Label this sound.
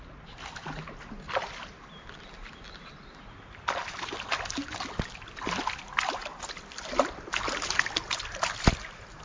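water splashing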